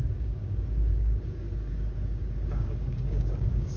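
Low, steady rumble of city traffic heard from a moving vehicle, with wind buffeting the microphone; it is heaviest about a second in. A short click comes near the end.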